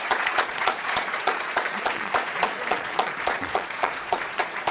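Audience applauding with many hands clapping.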